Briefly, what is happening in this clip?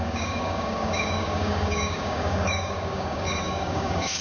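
Caltrain train, led by a diesel locomotive, approaching and running past the platform.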